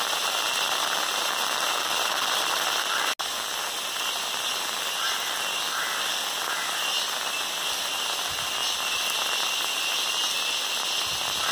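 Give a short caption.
Steady heavy monsoon rain falling, an even dense hiss.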